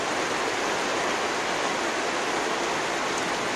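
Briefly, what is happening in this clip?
Rain falling steadily: a dense, even hiss that holds at one level without a break.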